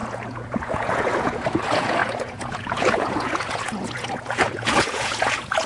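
A hooked salmon thrashing in shallow creek water: a run of irregular splashes and churning water.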